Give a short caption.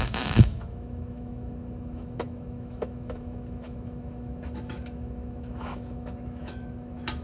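MIG welding arc crackling and hissing as stainless steel is welded to carbon steel, in three runs.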